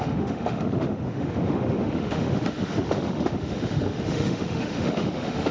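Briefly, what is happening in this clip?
Diesel-hauled train running along the track.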